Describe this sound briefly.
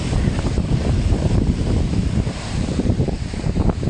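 Wind buffeting a phone's microphone, a loud uneven rumble, over the wash of waves breaking on a sandy beach.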